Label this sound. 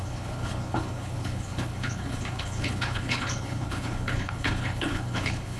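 hand fumbling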